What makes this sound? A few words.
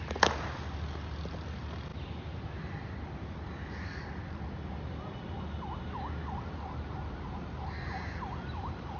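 cricket bat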